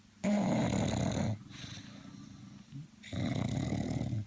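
Adult bulldog snoring in her sleep: two loud, rattly snores, each about a second long, roughly three seconds apart.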